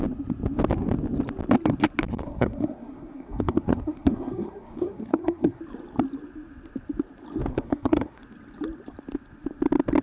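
Muffled underwater sound from a submerged phone microphone: water gurgling and sloshing around it, with many sharp clicks and knocks.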